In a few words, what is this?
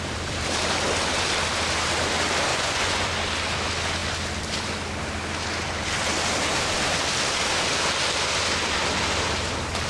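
wind and water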